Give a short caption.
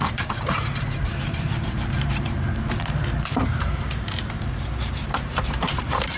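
A large knife scraping and chopping through a big fish's flesh, fin and bone on a steel tray.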